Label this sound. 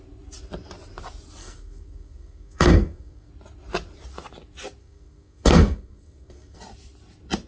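clay slab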